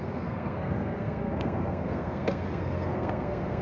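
Steady low rumble of a departing Statue Cruises ferry's engines under outdoor waterfront ambience, with a few faint clicks.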